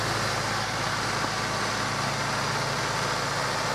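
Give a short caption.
Zetor Proxima 85 Power tractor's four-cylinder diesel engine running steadily as the tractor drives past towing a trailer, its pitch shifting up and down in steps.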